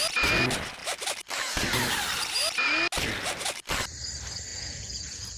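A loud rushing noise with a few short squeals runs for about four seconds and cuts off abruptly. After it, crickets chirr steadily.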